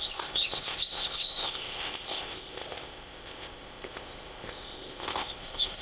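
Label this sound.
bird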